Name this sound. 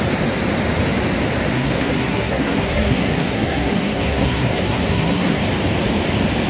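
creek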